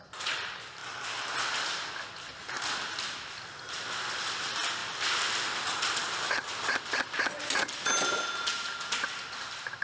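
Rustling handling noise from an airsoft player moving with a rifle. A quick cluster of sharp clicks comes about six to seven seconds in, then a steady high tone for under two seconds.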